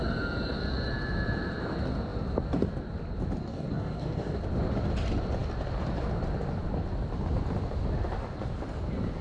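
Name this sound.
rail vehicle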